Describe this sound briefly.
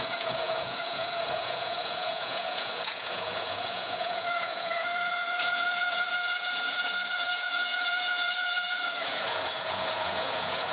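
Lathe boring out the centre hole of a three-groove V-belt pulley with a boring bar.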